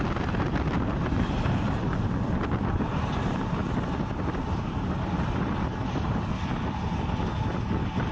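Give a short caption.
A Swaraj 855 tractor and the PTO-driven Gurbaz straw reaper it pulls run steadily in a harvested wheat field, with a faint steady whine. Heavy wind noise on the microphone lies over it.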